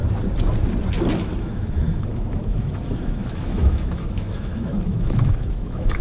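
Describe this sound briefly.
Wind rumbling on the microphone on an open boat deck, with a few sharp clicks and knocks as a lure is worked out of a freshly caught false albacore's mouth.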